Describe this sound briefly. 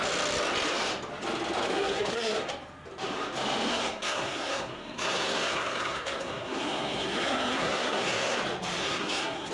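Tesla P51 electromechanical telephone exchange switching: selectors and relays clattering and chattering in irregular bursts, with a couple of short lulls.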